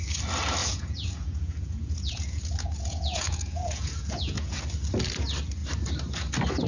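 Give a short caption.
Wire-mesh crab trap being handled on a wooden boat: scattered rattles, clicks and knocks.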